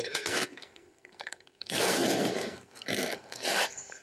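Plastic binder sleeve pages crinkling and rustling as they are handled and turned. It starts with a few sharp clicks, then comes a longer crinkle about two seconds in and two shorter ones near the end.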